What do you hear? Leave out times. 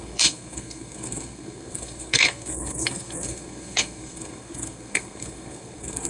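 Plastic case halves of an EasyAcc power bank pressed back together, the snap-fit clips clicking into place.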